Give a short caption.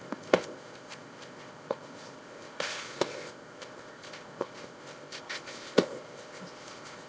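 Tennis rally on a clay court.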